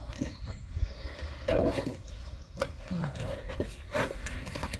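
Clunks and knocks of a steel hand scraper and lid against a galvanised metal dustbin, the loudest about two seconds in, then the scraper scraping into the dry, crusted hot-mixed lime mortar in the bin.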